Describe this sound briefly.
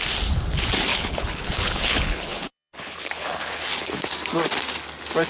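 Footsteps crunching through dry leaf litter and brush on a forest floor, irregular, with low rumble from the walking microphone.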